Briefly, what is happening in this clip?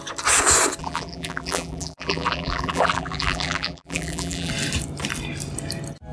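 Close-miked eating sounds: wet chewing, crunchy bites into glazed fried chicken, and slurping of black bean noodles, a busy run of short clicks and wet smacks.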